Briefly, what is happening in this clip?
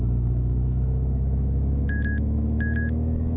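Honda CB1300 Super Bol d'Or's inline-four engine running under way with steady wind rush.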